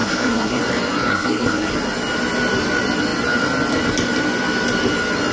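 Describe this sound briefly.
Electric hand mixer running steadily, its motor whining as the beaters work a thick cake batter in a glass bowl.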